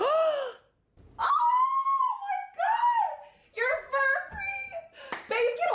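A woman shrieking in a high voice: a short rising-and-falling squeal, then a longer held shriek, followed by excited, choppy shouted exclamations.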